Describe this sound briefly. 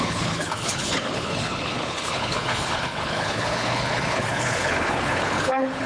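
Scania tractor unit pulling out and driving past, its diesel engine running under load and growing louder as it comes close.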